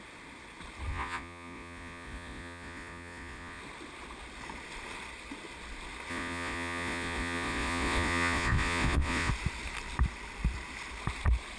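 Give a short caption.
River whitewater rushing around a kayak as it is paddled.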